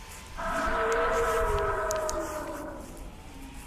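A long, eerie creature howl, pitched and rich in overtones, that starts suddenly about half a second in, slowly sinks in pitch and fades out after about two and a half seconds.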